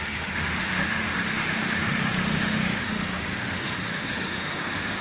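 Steady motor-vehicle noise: a low engine hum under a hiss, swelling a little about two to three seconds in.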